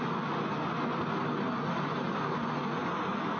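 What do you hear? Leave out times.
Fighter jet engines running on the ground: a steady, loud rushing noise with a faint low hum underneath, unchanging throughout.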